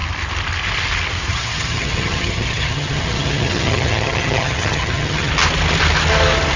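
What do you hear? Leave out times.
Wind rumbling on the microphone under a steady rushing wash of noise that slowly grows louder.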